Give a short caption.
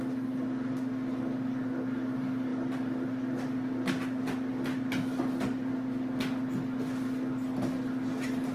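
An English bulldog puppy and a Briard scuffling in play, their claws and paws clicking and knocking irregularly on a hard kitchen floor.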